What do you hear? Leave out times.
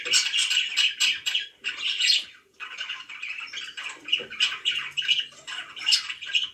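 Several budgerigars chattering and warbling together: a busy, continuous stream of quick chirps, squawks and clicks, pausing only briefly a few times.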